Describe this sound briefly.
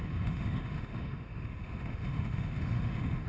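Honda Forza 125 single-cylinder scooter being ridden, its engine and road noise under a steady, gusting wind rumble on the camera's microphone.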